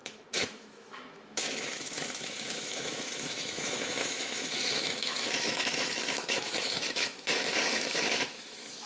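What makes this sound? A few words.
blowtorch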